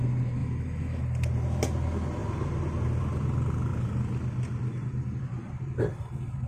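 Low steady hum of a motor vehicle's engine running, dropping in level about two seconds in, with a few sharp clicks from hand work at the timing belt area.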